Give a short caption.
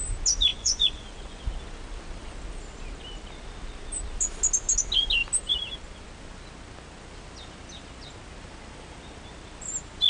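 European robin singing.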